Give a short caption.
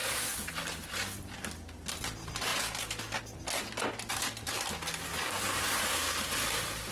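Plastic bag crinkling as dried sorrel (hibiscus sepals) is shaken out of it into a pot of boiling water, the dry flakes rustling and crackling as they pour, with scattered sharp crinkles throughout.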